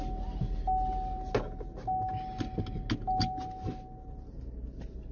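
A car's engine starts and runs at idle while the dashboard warning chime gives four long, steady beeps at one pitch. A sharp click about a second in, among smaller clicks and rustles, is the seatbelt buckle latching.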